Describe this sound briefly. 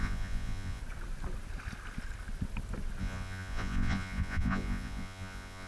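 Outrigger canoe being paddled: paddles dipping and water washing along the hull over a low rumble, with a few sharper splashes or knocks.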